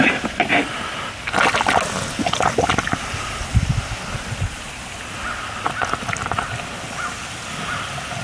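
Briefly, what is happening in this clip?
Baking soda water trickling through a plastic funnel into the cells of a drained lead-acid battery, fizzing and crackling steadily as it neutralizes the leftover sulfuric acid.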